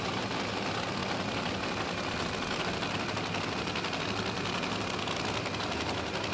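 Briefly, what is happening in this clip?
Supercharged nitromethane-burning V8 engines of a Funny Car and a Top Fuel dragster idling during the pre-race warm-up, a loud, steady, rapid crackle.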